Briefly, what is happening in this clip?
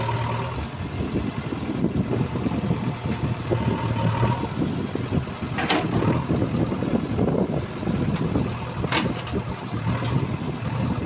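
JCB backhoe loader's diesel engine running under changing load as the backhoe bucket pushes soil back into the pipeline trench, its steady hum dipping and returning as the hydraulics work.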